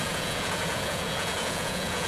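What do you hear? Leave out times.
Empty coal hopper cars of a unit freight train rolling past close by: a loud, steady noise of steel wheels running on the rails.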